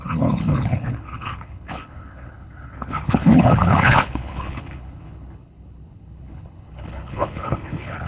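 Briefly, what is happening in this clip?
Dogs in rough play, vocalising in short bursts.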